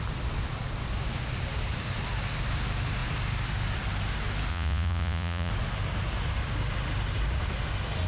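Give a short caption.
Park fountain's water jets splashing in a steady rushing hiss, over a constant low rumble.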